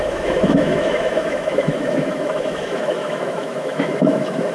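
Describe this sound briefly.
Muffled underwater noise picked up by a camera on the pool floor: water churned by players' fins and rising air bubbles, with a steady hum underneath. Scattered dull knocks come through about a dozen times.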